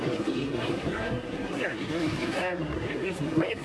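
Wind buffeting the microphone in an exposed field: a continuous rough rumble with a steady droning hum under it, broken by bits of quiet talk.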